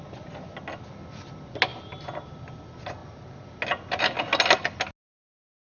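Metal clicks and clinks from a bolt being fitted through a power weeder's handle bracket, with a sharper knock about one and a half seconds in. About three and a half seconds in comes a quick run of clicks as the nut is worked on and tightened, and then the sound cuts off abruptly.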